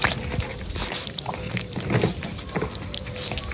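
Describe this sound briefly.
A cat eating wet cat food chunks from a plastic tray, with irregular wet chewing and smacking clicks.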